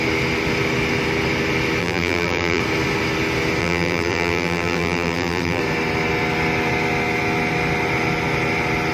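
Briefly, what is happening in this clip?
Yamaha 200 hp two-stroke outboard motor running at a steady high speed, driving a speedboat flat out, its pitch holding even throughout.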